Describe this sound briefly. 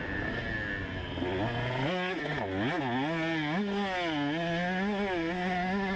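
KTM 150 SX two-stroke single-cylinder motocross engine heard from onboard under riding load, its pitch rising and falling again and again as the throttle is worked, with a few stretches held at a steady pitch.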